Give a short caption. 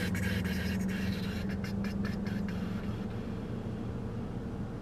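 Steady low hum of a car idling, heard from inside the cabin.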